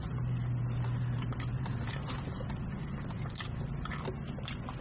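Two people chewing chicken sandwiches close to the microphone: wet chewing with lip smacks and small clicks, and a low hum during the first two seconds.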